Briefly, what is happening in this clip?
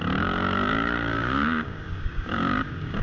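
Sport quad (ATV) engine revving hard and easing off again and again while riding through sand, its pitch climbing and dropping with the throttle.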